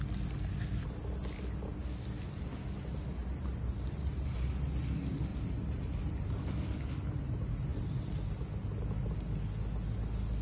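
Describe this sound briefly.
Steady high-pitched drone of insects over a continuous low rumble.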